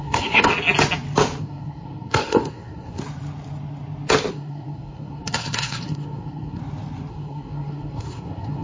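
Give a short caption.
Particleboard speaker cabinet cracking and snapping as its top panel is torn open by hand.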